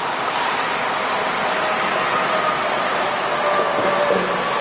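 Airbus A320's jet engines at taxi power heard from afar: a steady rushing noise with faint whining tones, one of which slides down in pitch about four seconds in.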